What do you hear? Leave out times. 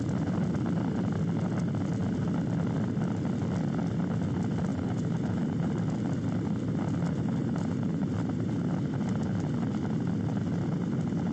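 Jet airliner's engines at takeoff thrust, heard inside the cabin during the takeoff roll, with the wheels rumbling on the runway: a loud, steady noise.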